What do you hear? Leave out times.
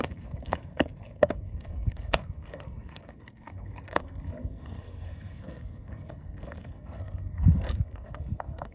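Black German Shepherd chewing and gnawing a chunk of raw deer meat, with irregular sharp wet crunches and tooth clicks.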